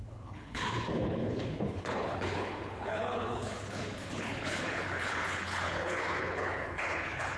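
Indistinct voices mixed with a few knocks, starting suddenly about half a second in.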